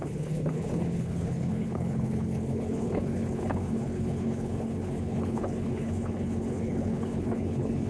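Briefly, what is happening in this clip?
The landing craft's diesel main engine heard from the wheelhouse.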